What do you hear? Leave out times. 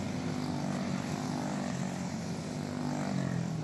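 Several quarter midget race cars with Briggs & Stratton Animal single-cylinder engines racing laps, each engine note rising and falling over and over as the cars go through the turns.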